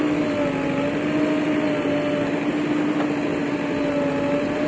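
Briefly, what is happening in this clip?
JCB 3DX backhoe loader's diesel engine running at steady high revs with a constant drone, its pitch dipping briefly several times as the arm and bucket work under load.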